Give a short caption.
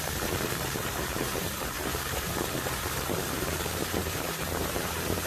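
MIG welding arc on aluminium plate, fed with AlMg5 wire at 140 A and 19 V, hissing steadily and evenly throughout, with a low hum underneath.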